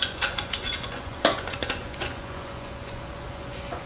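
A quick run of light clicks and taps from small fork parts being handled, the upper slider bushing going onto the inverted fork's tube, over a faint steady hum; the clicking stops after about two and a half seconds.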